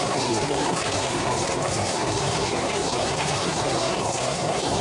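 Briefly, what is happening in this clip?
Steady rushing background noise, even throughout, with a few faint scattered clicks.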